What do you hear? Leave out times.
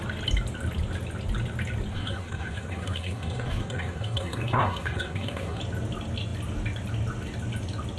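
A Sphynx cat urinating into a toilet bowl from the seat: a long, thin trickling and dripping of urine into the water.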